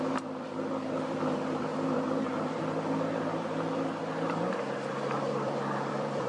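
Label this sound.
boat engine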